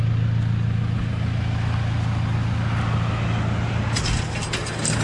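Toyota Hilux engine idling steadily, with a cluster of sharp metallic clinks and rattles near the end as a steel farm gate is handled.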